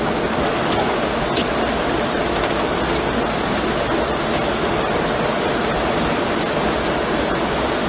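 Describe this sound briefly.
Steady rainfall: an even, unbroken hiss with a few faint drop ticks.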